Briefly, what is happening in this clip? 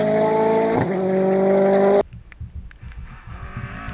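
Rally cars at speed on a stage, engines revving hard with the engine note repeatedly climbing and dropping.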